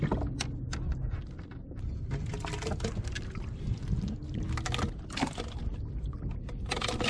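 Water sloshing and splashing against a plastic kayak hull, with repeated sharp clicks and knocks as gear is handled on the deck. The sound breaks off suddenly near the end.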